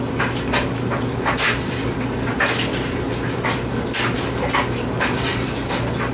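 Beaded slime being squeezed, folded and stretched by hand, giving short wet squelches and pops about once a second at an uneven pace.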